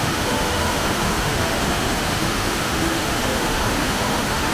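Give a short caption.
Waterfall cascading over a tiered rock face onto a rock slab: a steady, unbroken rush of falling and splashing water.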